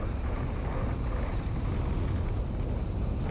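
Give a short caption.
Steady wind rush on an action camera's microphone as a downhill mountain bike runs fast over a dirt trail, with the tyres' rolling noise and a few sharp knocks from the bumps.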